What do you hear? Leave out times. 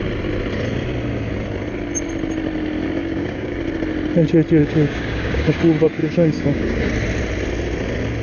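Small single-cylinder motorcycle engine accelerating through the gears.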